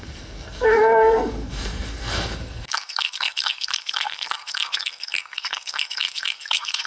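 A cat lapping water from a glass tumbler: a fast run of wet tongue clicks, several a second. Before it, a short cry is heard about a second in, while a cat chews a cob of corn.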